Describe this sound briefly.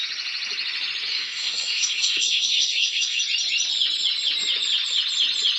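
Many caged Spanish Timbrado canaries singing at once, a dense high chorus of trills.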